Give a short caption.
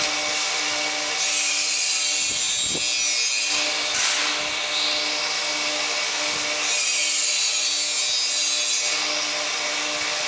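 A 24-inch stop head being run through a test cycle: a steady mechanical hum.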